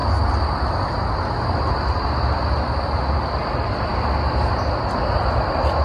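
A faint, steady chorus of insects, one continuous high trill, with a low background rumble beneath it.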